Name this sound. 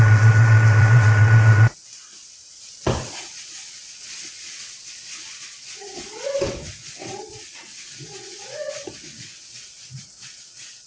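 hum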